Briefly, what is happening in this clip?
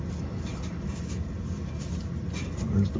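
Hands and a tool working in a cramped spot around a car's starter motor and exhaust header.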